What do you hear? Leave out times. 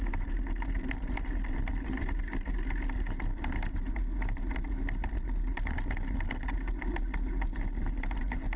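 Mountain bike riding fast over a dirt trail: a steady rumble of tyres on dirt and wind buffeting the microphone, with frequent clicks and rattles from the bike over bumps.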